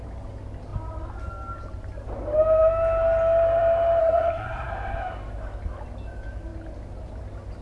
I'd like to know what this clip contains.
Soundscapes > Other
250821 134549 PH Bulldozer and chainsaws in the mangrove
Bulldozer and chainsaws in the mangrove. (Take 2) I made this recording from the side of a small road bordering a mangrove, in Tacligan (San teodoro, Oriental Mindoro, Philippines). One can hear a bulldozer working (probably in order to build a resort or something like that), while chainsaws are cutting trees in the mangrove. In the background, some breeze in the trees, a small water stream, cicadas, some birds, and distant voices. Recorded in August 2025 with a Zoom H5studio (built-in XY microphones). Fade in/out applied in Audacity.